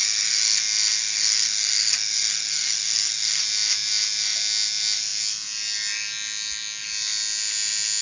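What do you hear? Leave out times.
Philips OneBlade electric trimmer, fitted with its 5 mm comb, buzzing steadily as it trims a beard. A high hiss swells and drops back several times as the blade is drawn through the hair.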